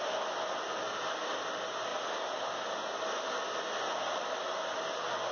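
Handheld hair dryer blowing steadily onto freshly painted MDF to dry the metallic PVA paint, a steady rush of air with a faint motor whine. It dies away near the end as it is switched off.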